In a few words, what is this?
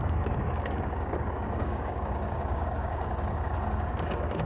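truck engine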